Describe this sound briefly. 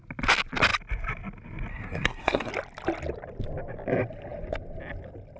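Sea water splashing and rushing around a windsurf board, over a low steady rumble of wind on the microphone.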